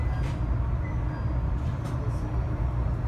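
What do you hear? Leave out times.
Passenger train moving slowly through a station, heard from inside the car.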